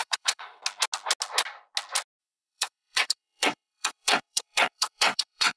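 Small magnetic balls snapping together in a rapid, irregular run of sharp clicks, with a brief rattle of balls rolling against each other about a second in. The clicks grow louder and heavier in the second half.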